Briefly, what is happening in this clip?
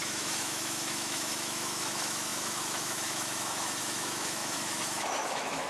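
A 7¼-inch gauge miniature steam train running on its track.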